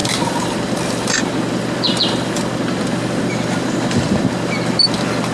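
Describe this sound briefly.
African elephant stripping bark and twigs from a mopane tree: a few scattered sharp cracks and snaps of wood over a quiet bush background.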